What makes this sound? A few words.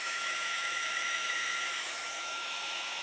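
heat gun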